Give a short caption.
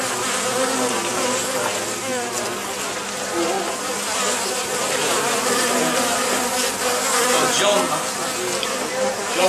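Honey bees buzzing around their hive entrance: a steady hum of many wings, swelling louder a few times as single bees fly close.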